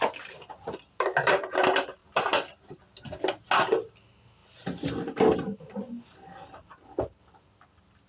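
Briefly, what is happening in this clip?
Handling noises from a plastic mouthwash bottle being capped and set down.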